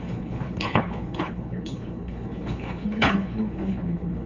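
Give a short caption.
Table knife and fork cutting a tortilla burrito on a plate: scattered clinks and scrapes of metal cutlery against the plate.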